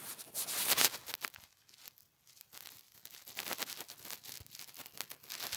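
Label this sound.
bedding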